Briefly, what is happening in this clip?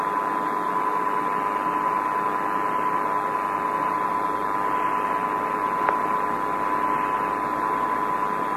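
Steady hiss and hum of an open Apollo air-to-ground radio channel, narrow and tinny in tone, with a few constant tones running underneath.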